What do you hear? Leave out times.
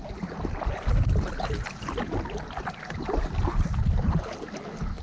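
Paddles stroking through calm river water from a tandem inflatable stand-up paddleboard, with irregular swishes, splashes and drips, and low knocks of the paddle and board.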